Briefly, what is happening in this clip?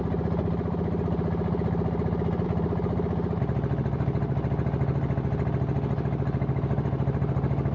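A small wooden river boat's engine running steadily underway, with a rapid, even chugging.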